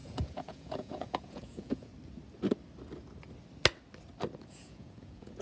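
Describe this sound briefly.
A plastic food container with a snap-lock lid being handled on brick paving.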